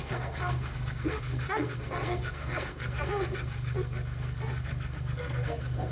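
Three-day-old Newfypoo puppies giving short, high squeaks and whimpers scattered throughout, with the mother dog panting.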